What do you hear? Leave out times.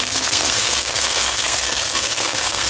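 Whole bata fish sizzling in hot oil in a wok.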